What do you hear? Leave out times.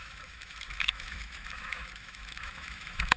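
Skis sliding through deep powder snow, a steady hiss, with a few sharp knocks.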